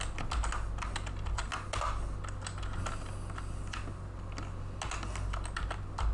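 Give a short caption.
Typing on a computer keyboard: irregular key clicks in uneven runs with short pauses, over a low steady hum.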